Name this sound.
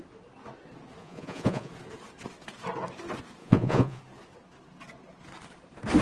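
cardboard packaging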